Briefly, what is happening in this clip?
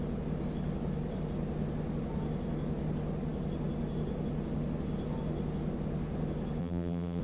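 Steady running drone of an Isuzu Erga non-step city bus (2TG-LV290Q3) and its 4HK1 four-cylinder turbodiesel, heard from on board. The drone holds steady throughout.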